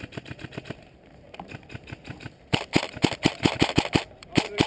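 Airsoft rifle firing in rapid full-auto strings of sharp cracks: a lighter string in the first second, then louder strings from nearly three seconds in to the end.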